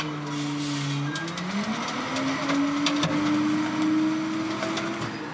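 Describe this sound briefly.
Diesel engine of a Hino rear-loading garbage truck with a New Way Viper packer body, rising in pitch and dropping back several times as the packer cycles.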